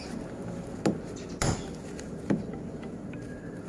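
Plastic car door-trim clips snapping loose as the interior door panel is pulled off by hand: three sharp snaps over about a second and a half.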